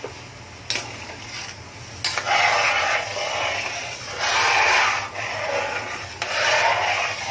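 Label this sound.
ladle stirring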